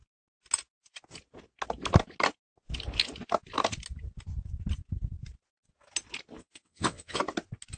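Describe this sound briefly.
Homemade three-roller pipe bender made of steel channel and bearing rollers, worked by hand: irregular metallic clicks, clanks and scraping as the round metal pipe is cranked through the rollers and the top roller is screwed down, with pauses between strokes.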